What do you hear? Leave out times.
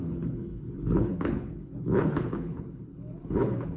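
Kawasaki Z900's inline-four engine, fitted with a full-system Arrow exhaust, blipped repeatedly on the stand.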